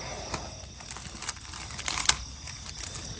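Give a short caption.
Crickets chirring steadily.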